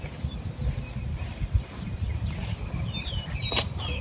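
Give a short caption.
Songbirds chirping and trilling in repeated short phrases.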